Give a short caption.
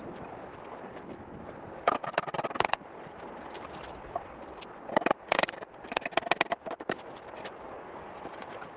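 Clusters of sharp wooden knocks at intervals, with pauses between: the parts of a green-wood shave horse being knocked together during assembly.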